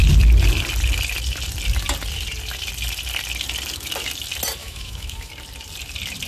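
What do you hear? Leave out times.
Fish pieces shallow-frying in hot oil, a faint steady sizzle.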